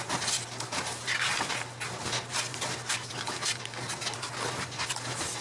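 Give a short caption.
Pages of a glossy album photobook being turned and handled.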